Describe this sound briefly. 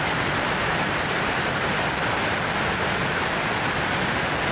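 Steady rushing wind noise of a car driving along at speed.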